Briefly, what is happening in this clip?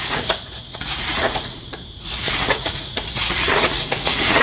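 Paper pages of a paperback book being turned by hand one after another, each turn a soft papery rustle and flap.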